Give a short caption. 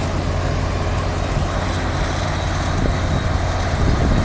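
CRF self-propelled tomato harvester at work, its engine and conveyors running with a steady drone, mixed with the engine of a lorry moving alongside.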